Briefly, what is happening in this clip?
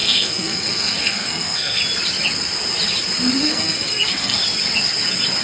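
A steady high-pitched insect trill, like crickets.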